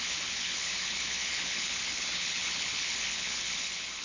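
Two bone-in steaks sizzling on a hot square stovetop grill pan: a steady frying hiss that fades out near the end.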